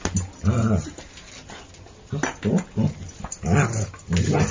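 A dog 'talking': a string of short, voice-like vocal calls, about six of them, with a lull of a second or so near the start.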